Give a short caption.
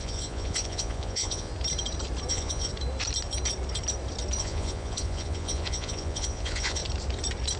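A large flock of grackles calling: many short, squeaky chirps and clicks overlapping without a break, over a steady low rumble.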